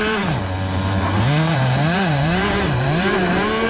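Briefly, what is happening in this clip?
Petrol chainsaw cutting into the trunk of a standing tree, its engine pitch rising and falling over and over as it works in the cut.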